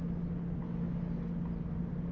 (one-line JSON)
{"title": "Thielenbruch, Köln, Deutschland - station ambience", "date": "2019-03-20 18:55:00", "description": "terminal stop of tram lines 3 and 18, station hall ambience, a train is arriving\n(Sony PCM D50, Primo EM172)", "latitude": "50.98", "longitude": "7.09", "altitude": "63", "timezone": "Europe/Berlin"}